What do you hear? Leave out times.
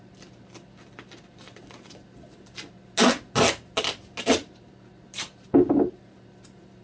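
Grey duct tape being handled with faint rustling.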